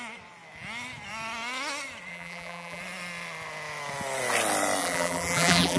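Small two-stroke nitro glow engine of a 1/10-scale RC buggy: the throttle is blipped in short revs, then held as the buggy runs toward and close past the listener. It grows louder and its pitch drops sharply as it goes by near the end.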